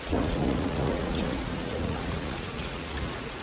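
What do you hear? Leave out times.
Steady rain with rolling thunder.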